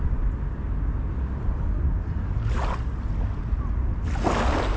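Sea waves washing onto a beach, two surges close together near the end, over a steady rumble of wind on the microphone.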